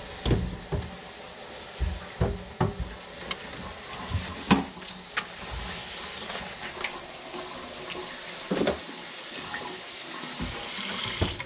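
Tap water running into a stainless steel kitchen sink and down its drain. About eight sharp knocks and clunks are scattered through it as a pipe wrench is handled in the cabinet under the sink.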